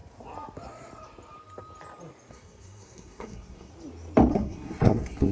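Two hollow knocks a little under a second apart as an empty plastic crate is set into a pickup truck's bed.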